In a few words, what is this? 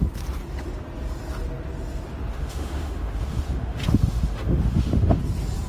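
traffic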